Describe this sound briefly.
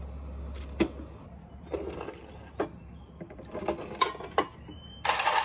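Irregular clicks, taps and short stretches of clattering from a clear plastic food storage container with a clip lid and a glass of iced drink being handled and set down on a table.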